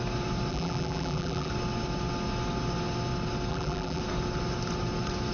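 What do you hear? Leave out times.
Steady low hum of room tone.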